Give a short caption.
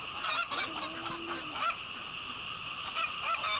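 Birds honking.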